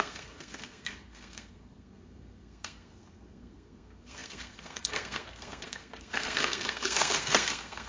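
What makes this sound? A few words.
paper sugar bag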